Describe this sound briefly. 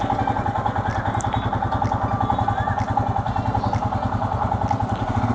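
Royal Enfield Himalayan's 411 cc single-cylinder engine idling with a steady, rapid pulse.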